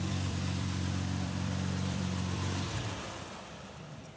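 Lamborghini Murciélago V12 running steadily at a constant pitch, then switched off a little over two and a half seconds in, its sound dying away over the following second or two.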